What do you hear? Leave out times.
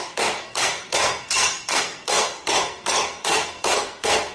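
Hand hammer beating on a front-tine tiller's sheet-metal chain case on a steel anvil.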